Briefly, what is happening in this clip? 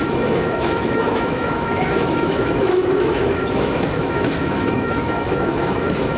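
Freight train of railcars rolling past: a steady rumble and clatter of steel wheels on the rails, with a faint steady high ring underneath.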